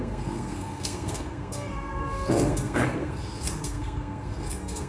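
Grooming shears snipping a puppy's fur, a string of irregularly spaced crisp snips as the tail and rear are trimmed.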